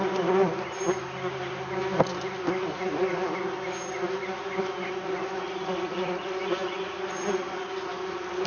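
Yellow jackets buzzing in flight around their ground nest, a steady drone of overlapping wingbeats. A brief knock comes about two seconds in and another near the end.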